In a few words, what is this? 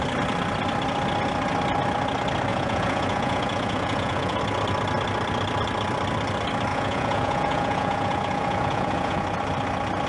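truck engine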